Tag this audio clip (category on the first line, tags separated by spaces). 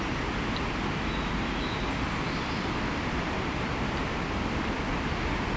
Soundscapes > Nature
data-to-sound sound-installation Dendrophone raspberry-pi modified-soundscape weather-data natural-soundscape alice-holt-forest phenological-recording soundscape artistic-intervention nature field-recording